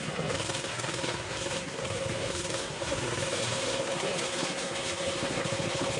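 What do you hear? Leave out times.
Baja Warrior mini bike's 196cc single-cylinder four-stroke engine running steadily at low throttle.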